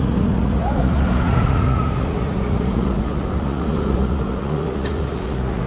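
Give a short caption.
Wind rushing and buffeting over the microphone of a camera on a moving bicycle, with road traffic running alongside.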